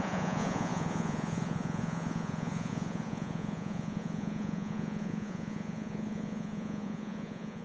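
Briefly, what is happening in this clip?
Heavy diesel trucks with a steady engine drone, heard in three clips joined by abrupt cuts. The first is a cab-over truck coming round a bend.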